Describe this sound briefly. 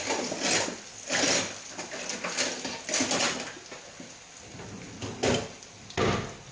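Kitchen clatter of pots, dishes and utensils being handled: a string of separate knocks and clinks.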